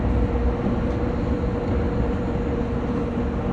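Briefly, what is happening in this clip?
Interior running noise of a JR East E231 series electric commuter train: a steady rumble of wheels on rail, with a thin whine that slowly drifts lower in pitch.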